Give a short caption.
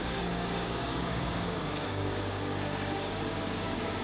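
Motor vehicle engine running steadily as a low, even hum, with a steady noise over it.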